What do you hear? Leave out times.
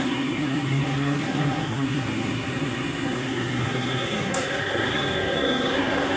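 Plastic injection-moulding machine running: a steady hum from its motor and hydraulic pump.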